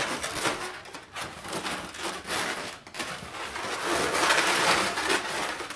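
Twisted latex modelling balloons rubbing and squeaking against each other and against hands as a balloon sculpture is turned over and handled, a steady crackle of rubbing that grows a little louder about three and a half to four and a half seconds in.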